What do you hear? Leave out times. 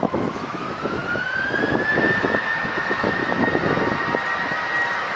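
Boeing 777 jet engines on a taxiing airliner.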